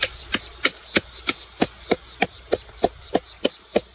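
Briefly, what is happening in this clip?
Wooden pestle pounding red chilies and garlic in a clay mortar. A few single knocks come first.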